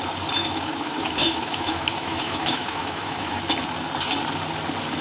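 Jaggery syrup boiling hard in a stainless steel pan: a steady bubbling crackle, with a few short clicks of a steel spoon against the pan.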